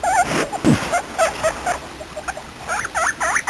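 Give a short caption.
Guinea pig squeaking.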